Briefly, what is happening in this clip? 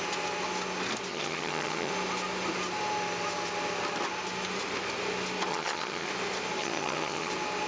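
Tracked Caterpillar excavator's diesel engine and hydraulics running steadily as it digs soil and loads a dump truck. The hum carries a few steady held tones, with frequent light ticks and scrapes over it.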